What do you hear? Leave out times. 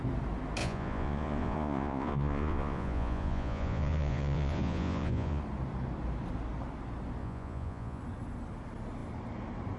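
Alfa Romeo 4C's 1.75-litre turbocharged four-cylinder engine.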